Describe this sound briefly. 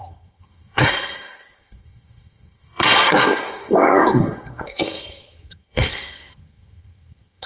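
Small neodymium magnetic balls snapping against each other as a strand of them is laid onto a ball sculpture.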